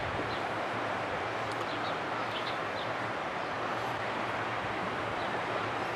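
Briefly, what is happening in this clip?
Steady outdoor ambience: an even hiss of open air over the water, with faint short bird chirps now and then.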